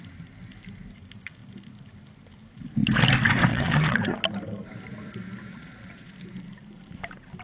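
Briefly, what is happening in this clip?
Scuba diver breathing through a regulator.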